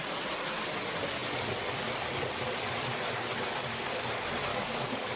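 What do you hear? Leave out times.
Scott Falls, a thin waterfall pouring off a rock overhang and splashing steadily into a shallow pool, heard up close from underneath the ledge. The water noise is loud and even throughout.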